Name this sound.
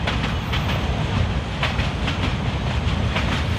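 freight train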